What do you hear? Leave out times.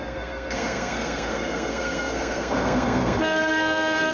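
InterCity 125 High Speed Train running in.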